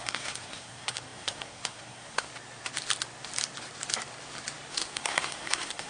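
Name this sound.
cellophane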